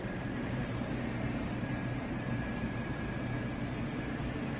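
Steady low rumble and hiss of restaurant room noise, with no distinct events.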